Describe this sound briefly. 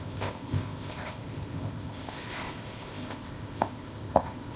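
Tapioca flour being kneaded by hand into ground shrimp paste in a stainless steel bowl: soft, steady mixing and squishing, with a few short sharp clicks.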